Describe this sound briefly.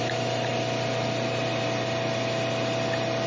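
Micro-hydro plant running: the Pelton and Turgo turbines on one shaft driving a 30 kVA Marathon generator at 1800 RPM. A low, steady hum with a couple of fainter higher tones over an even hiss, unchanging throughout.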